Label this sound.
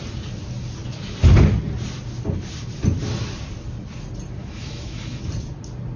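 sliding shower door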